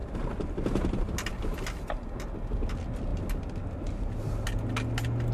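Car cabin noise while driving: a steady low rumble, with a scatter of sharp clicks and knocks through most of it and a low steady hum joining about four and a half seconds in.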